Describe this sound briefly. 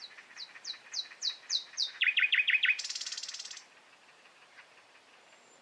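Common nightingale singing: a run of repeated notes that speed up and grow louder into a fast rattle, a few scattered single clicks.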